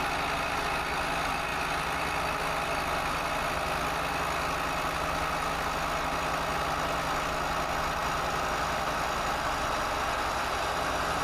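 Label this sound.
milling machine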